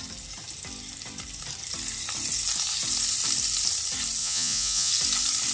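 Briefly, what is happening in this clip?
Butter sizzling and melting in hot oil in a stainless steel pan while a metal spoon stirs it through.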